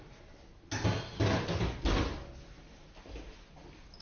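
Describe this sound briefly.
Kitchen utensil sounds around a steel stand-mixer bowl: a spatula scraping and clinking against the bowl.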